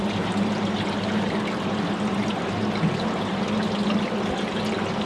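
Steady rush of water from a waterfall flowing through a cave.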